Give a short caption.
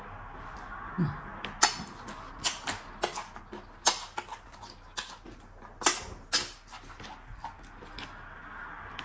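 Close-up eating sounds from chewing fufu with okra soup and licking the fingers: irregular wet lip smacks and mouth clicks, over a faint steady background hiss.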